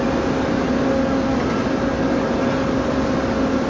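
Engine running steadily at an even pitch, a constant low hum with a higher tone above it, over a rough low rumble.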